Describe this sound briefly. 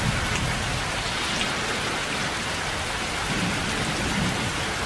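Heavy rain pouring steadily in a dense, even hiss, with a few deep low rumbles now and then.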